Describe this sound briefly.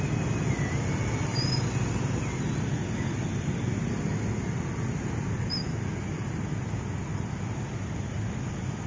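Dense street traffic in a jam: many small motorcycle engines and cars running and moving off, with tyres on a wet road.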